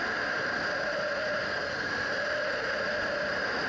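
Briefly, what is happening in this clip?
Zipline trolley's pulley wheels running along the steel cable: a steady high whir under wind rushing over the microphone.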